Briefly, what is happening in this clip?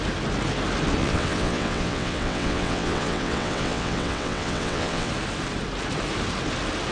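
Heavy rain pelting a car's windscreen and body, heard from inside the cabin as a steady, loud hiss.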